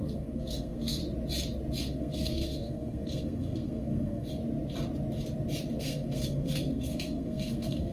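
A single-edge safety razor scraping through lathered stubble against the grain in short, quick strokes, about two a second. The strokes are faint, over a steady low room hum.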